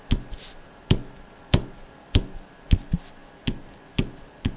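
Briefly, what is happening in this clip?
Black felt-tip marker tapped again and again onto paper to make dots, each dab a sharp tap. A few scattered taps come first.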